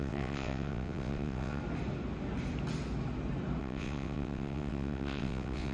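Metal spatulas scraping across a stainless-steel cold plate as ice cream is spread flat for rolled ice cream, in short strokes about once a second, over a steady low rumble.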